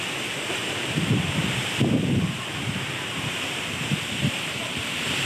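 Strong wind rushing through trees, with gusts buffeting the microphone in low rumbles; the strongest gust comes about two seconds in.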